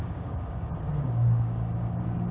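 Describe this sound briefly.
Turbocharged 2021 Toyota Tundra 5.7-litre V8, heard from inside the cab. It starts quiet.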